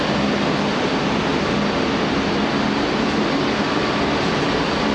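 Loud, steady mechanical drone of industrial plant in a steel mill building, with a constant low hum under it.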